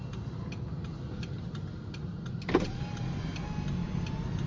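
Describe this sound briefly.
Car engine running at low speed, a steady low hum heard from inside the cabin.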